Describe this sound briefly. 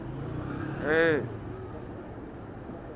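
Motorcycle engines running steadily on a street.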